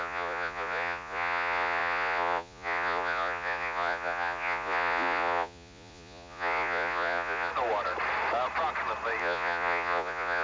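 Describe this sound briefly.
Two-way radio transmissions: a narrow, hissy voice buried in static, keyed on and off.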